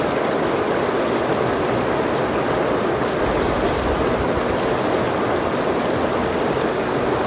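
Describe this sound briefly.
Shallow river running steadily over and around rocks: an even rushing of flowing water.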